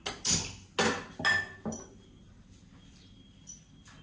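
Metal cookware clanking on a gas stove as pans are moved on and off the burner: about four sharp clanks in quick succession in the first two seconds.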